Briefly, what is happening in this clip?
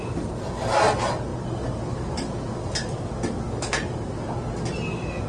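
Hands handling tools and parts: scattered light clicks and taps.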